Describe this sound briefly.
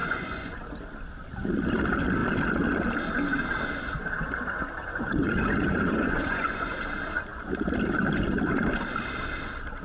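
Scuba diver breathing through a regulator underwater.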